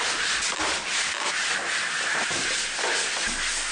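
Cloth wiping back and forth across a workbench top, rubbing oil into the surface, with a couple of light knocks about a second in.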